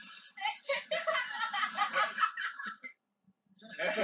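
Several people laughing together. The sound cuts out for about half a second a little after three seconds in, then the laughter picks up again.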